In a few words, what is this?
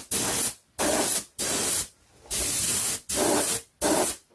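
airbrush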